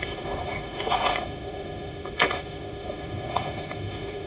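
Baitcasting rod and reel during a cast: a short hiss about a second in, then a single sharp click near the middle, the loudest sound.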